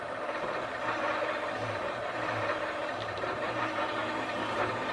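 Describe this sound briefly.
A valve-seat machine's spinning cutter cutting an exhaust seat pocket into a cylinder head.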